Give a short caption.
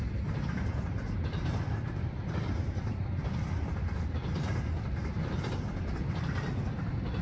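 Double-stack intermodal well cars rolling past at close range: a loud, steady noise of steel wheels on rail, with repeated clicks as the wheels cross the rail joints.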